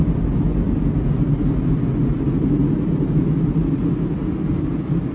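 Steady low rumble with no clear pitch or rhythm.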